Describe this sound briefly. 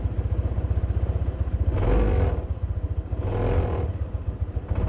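Honda PCX 125 scooter's single-cylinder four-stroke engine running after an oil change, idling steadily with about six short throttle blips that rev it up and let it fall back.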